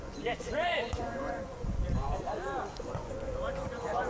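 Players' voices calling out during a sand volleyball rally, with sharp smacks of hands hitting the volleyball about a second in and again about three seconds in.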